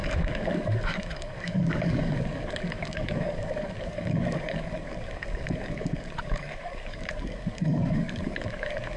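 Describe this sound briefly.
Muffled underwater sound heard through a waterproof camera housing.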